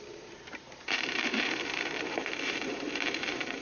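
Turntable stylus set down on a spinning sonosheet flexi-disc about a second in, then steady surface hiss with a few clicks and pops from the record's lead-in groove.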